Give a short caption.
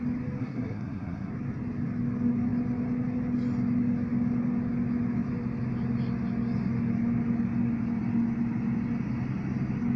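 New Holland FX58 forage harvester chopping maize, with a tractor pulling a trailer alongside: a steady machine hum with one strong held tone, growing slightly louder as the machines come nearer.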